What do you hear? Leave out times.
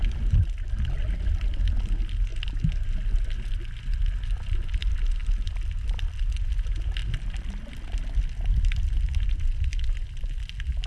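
Water rushing and bubbling heard underwater through a camera's waterproof housing as a snorkeler swims.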